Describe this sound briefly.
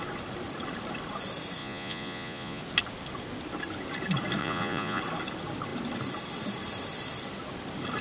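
Scuba diver's breathing heard underwater through the camera housing.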